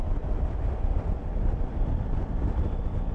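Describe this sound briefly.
Wind rushing over a helmet-mounted camera's microphone on a moving motorcycle. The Yamaha Tracer 9 GT's three-cylinder engine hums faintly underneath, fading in and out.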